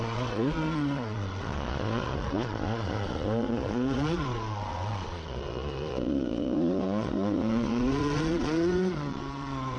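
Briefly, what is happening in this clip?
1999 Honda CR125's two-stroke single-cylinder engine under hard riding, revving up and dropping back again and again as the rider works the throttle and gears, heard from on board the bike.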